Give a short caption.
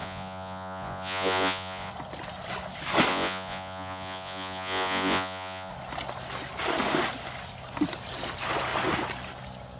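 Water being bailed by hand with a plastic bucket from a shallow muddy pool.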